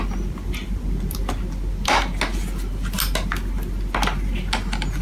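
Pliers clicking against the nut and axle of a Mountain Buggy Urban Jungle stroller's front swivel mechanism as the nut is tightened. Scattered short sharp metal clicks, the loudest about one and a half seconds in.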